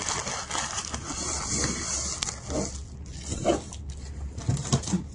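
Foil-lined fast-food burger wrapper crinkling as it is handled, for about three seconds, then a few scattered short clicks.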